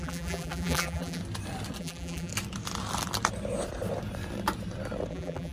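A stack of magazines and loose toys being handled and shifted: scattered rustles and light knocks of paper and plastic over a steady low background hum.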